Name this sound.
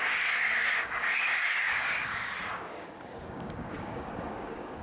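tyre squeal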